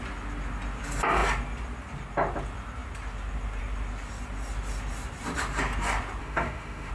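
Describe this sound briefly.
Kitchen knife dicing tomatoes on a cutting board.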